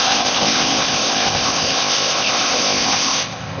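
Hansen hose spray nozzle jetting water under pump pressure: a loud, steady hiss that cuts off suddenly near the end.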